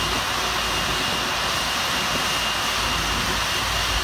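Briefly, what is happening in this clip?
Airbus A330 jet engines running loud and steady close by as the aircraft taxis on snow, with a high whine.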